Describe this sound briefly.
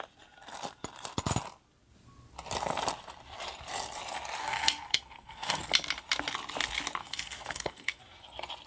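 A hard plastic character-shaped case handled by hand, giving quick clicks, taps and light rattling of plastic on plastic and glass.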